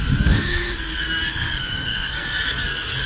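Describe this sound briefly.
5-inch FPV quadcopter on small 3-inch five-blade propellers hovering: a steady buzzing whine from the motors and props, its pitch wavering slightly up and down as the throttle corrects. The small props need about 60% throttle just to hold a hover, leaving little power to spare.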